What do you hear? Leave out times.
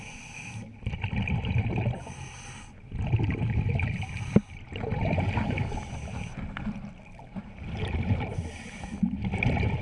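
Scuba diver breathing through a regulator underwater: a hiss with each inhalation.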